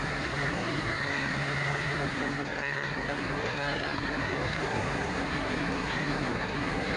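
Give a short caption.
In-flight sound from a camera on an E-Flite Apprentice S15e electric RC plane: wind rushing over the microphone.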